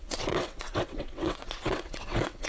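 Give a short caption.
Ice coated in matcha powder being bitten and chewed: irregular crunches and crackles, one after another.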